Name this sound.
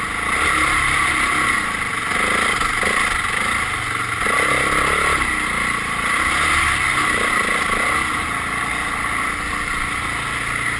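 dirt bike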